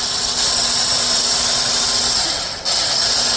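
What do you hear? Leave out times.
Handheld electric stick blender running steadily in a bowl of pancake batter, with a high whine.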